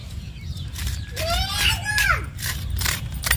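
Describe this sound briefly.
Knife cutting and scraping raw green papaya.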